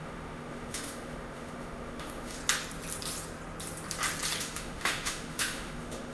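Dry onion skin being peeled off a halved onion by hand: a series of short papery crackles and rustles.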